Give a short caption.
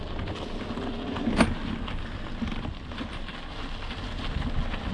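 E-mountain bike riding over rough ground: continuous crunching and rattling from the tyres and bike, with wind rumble on the microphone.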